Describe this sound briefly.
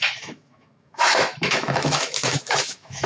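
A cardboard card box being handled and slid on a glass counter, rustling and scraping in several bursts.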